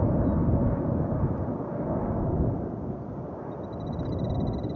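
Jet airliner engine rumble dying away as the aircraft moves off. A high, rapidly pulsing trill comes back in near the end.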